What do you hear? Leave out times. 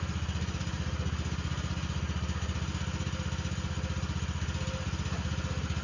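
15 hp petrol engine of a Forestwest 26-inch bandsaw sawmill running steadily.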